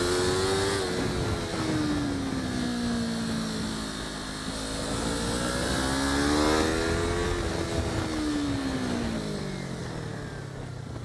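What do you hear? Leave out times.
First-generation Yamaha R3's 321 cc parallel-twin engine heard from on the bike, its revs climbing and falling several times as it accelerates out of corners and eases off into the next ones.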